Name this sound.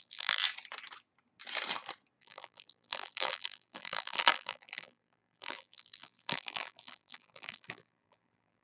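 card pack wrapper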